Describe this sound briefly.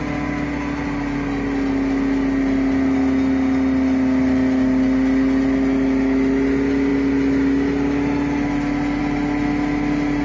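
Electric bumper winch on a Suzuki Katana 4x4 reeling in its taut line under load. It makes a steady whine that wavers slightly in pitch as it slowly hauls the vehicle forward.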